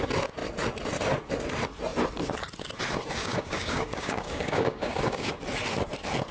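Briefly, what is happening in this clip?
Close-miked crunching of soft freezer frost and powdery ice, a loud dense run of small crackles and scrapes without a break.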